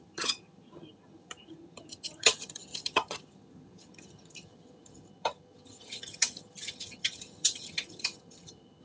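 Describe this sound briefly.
Ice cubes dropped into a stainless-steel mixer-grinder jar, making a series of short, sharp clinks and knocks, some one at a time and some in quick clusters.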